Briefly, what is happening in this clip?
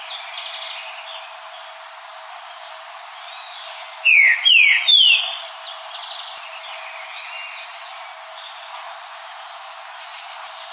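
Green-winged saltator singing.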